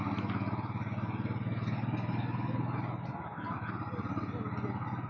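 Royal Enfield Classic 350's single-cylinder engine running at a steady cruise, with wind noise on the microphone. The engine eases off briefly a little past halfway, then picks up again.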